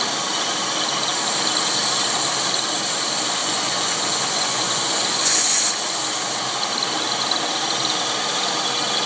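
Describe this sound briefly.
Milling machine running with an end mill cutting metal.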